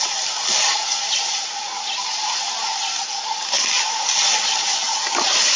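Young African elephant feeding in bush: leaves rustling and twigs snapping as it pulls at vegetation. There is a sharp snap about half a second in, and louder rustling bursts around three and a half seconds in and again near the end. A steady faint hum sits underneath.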